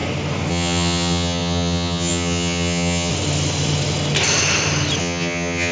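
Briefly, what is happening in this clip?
Steady low machinery hum from the sugar mill.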